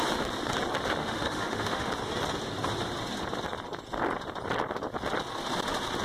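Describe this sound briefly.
Wind rushing over a phone's microphone held by a rider on a moving wooden roller coaster, mixed with the steady running noise of the coaster train on its wooden track.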